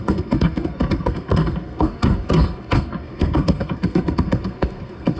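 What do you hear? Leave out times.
A person chewing pizza close to the microphone.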